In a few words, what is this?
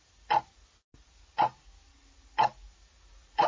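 clock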